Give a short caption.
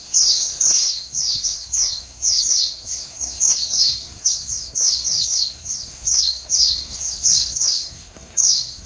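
Female white-eye (pleci) calling.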